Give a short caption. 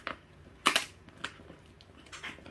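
Dachshund crunching and gnawing a lamb backbone: a run of irregular cracks and crunches of bone between its teeth.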